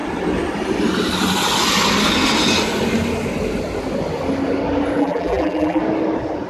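Road traffic heard from inside a car stopped at an intersection: a vehicle passes, swelling to its loudest about two and a half seconds in and then fading, over a steady low engine hum.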